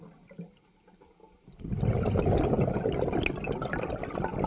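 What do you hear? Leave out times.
Scuba diver breathing through a regulator underwater.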